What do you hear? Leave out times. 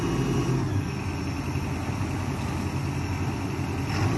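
Diesel engine of a Cat 420F2 backhoe loader running steadily while the backhoe digs.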